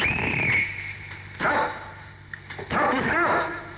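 Yelping, whining cries like a dog's, in three separate calls over the steady low hum of an old recording.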